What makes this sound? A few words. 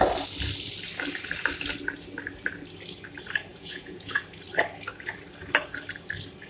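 water tap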